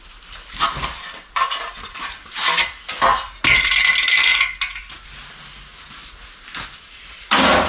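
Wooden boards knocking and clattering against each other and the wall as they are handled, with a longer scrape about halfway and a loud knock near the end.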